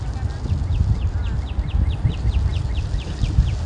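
Wind rumbling on the microphone, with a rapid run of short, high chirps, about five a second, typical of a bird, from about a second in to near the end.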